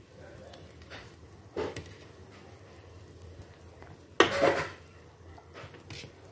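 Metal ladle knocking and scraping against a large stainless stockpot while boiled duck offal is scooped out of the broth. There are a few light clinks and one loud clank about four and a half seconds in, over the faint bubbling of the boiling broth.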